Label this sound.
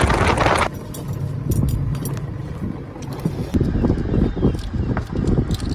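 wind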